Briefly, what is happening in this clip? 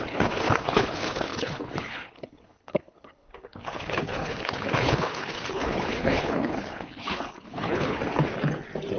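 Stiff, ice-crusted canvas snowmobile cover being grabbed and dragged off the machine: irregular crinkling, scraping and crunching of frozen fabric and ice.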